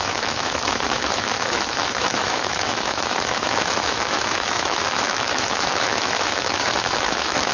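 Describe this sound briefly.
Steady rain falling on open water: a dense, even hiss of countless drops striking the surface.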